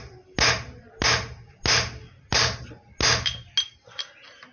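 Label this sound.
hammer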